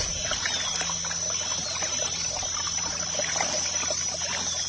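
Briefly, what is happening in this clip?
Kayak paddling on calm water: the paddle dips and drips with small splashes.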